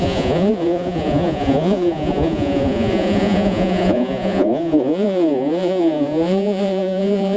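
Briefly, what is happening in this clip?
1992 Honda CR125 two-stroke single-cylinder engine at race pace, heard close up: its pitch climbs and drops again and again with throttle and gear changes.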